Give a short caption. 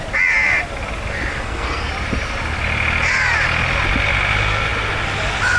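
Crows cawing.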